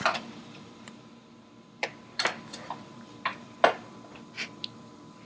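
Light, scattered clicks and taps of a metal fork against an electric pizzelle iron, about eight in irregular rhythm.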